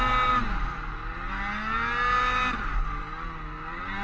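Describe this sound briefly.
Ski-Doo 850 Gen 4 two-stroke twin snowmobile engine with a Silber turbo, revving up and down as the sled is ridden through deep powder.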